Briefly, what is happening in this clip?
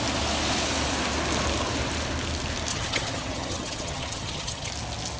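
Light rain falling steadily, with a few sharp drops ticking close by, over a low steady hum.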